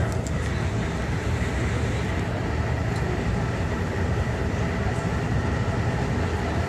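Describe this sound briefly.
Inside a suburban train's passenger car: the steady low rumble of the running carriage, with scattered clicks and rattles and passengers' voices murmuring in the background.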